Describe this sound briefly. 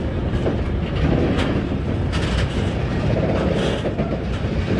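Freight train of open-top steel wagons rolling slowly past.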